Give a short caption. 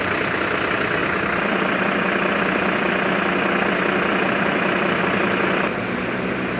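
Engines of a fire engine and other emergency vehicles running steadily, a heavy truck idling. The sound changes abruptly several times.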